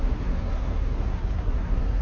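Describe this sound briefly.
A container ship passing close by: a steady, deep engine rumble with a hiss of water from its bow wave.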